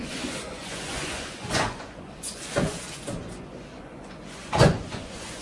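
A few separate knocks and clatters of kitchen things being handled while a grater is fetched, at about one and a half, two and a half and four and a half seconds in, the last the loudest.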